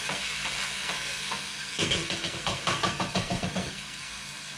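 Chopped onion, celery and bell peppers sizzling steadily in hot olive oil in a 6-quart pot. About two seconds in, a spoon knocks and scrapes against the pot in a quick run of clatters for under two seconds as the vegetables are stirred.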